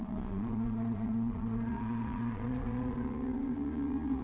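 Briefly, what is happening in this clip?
Peugeot 208 R2 rally car's 1.6-litre four-cylinder engine heard from inside the cabin, running hard at high, nearly steady revs in fourth gear.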